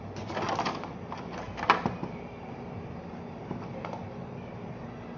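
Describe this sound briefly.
Handling noise from a small power bank being turned over in the hands: a few sharp clicks and taps.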